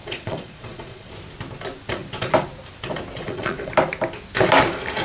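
Irregular light clicks and knocks of a home-made track clamp, a bar clamp fitted with a steel angle bracket and bolts, being handled and slid into the slot of a Bosch track-saw guide rail, with one sharper knock near the end.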